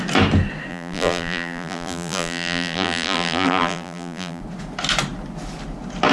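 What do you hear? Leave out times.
Scattered light clicks and knocks of small metal parts and a hand tool being handled while a quilting-frame carriage wheel is refitted with its screw. They come irregularly.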